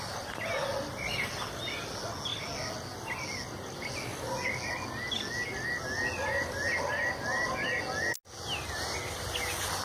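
Birds chirping over steady outdoor ambience: scattered calls, then a regular run of short rising chirps, about three a second, in the second half. A sharp click and a brief dropout cut in near the end.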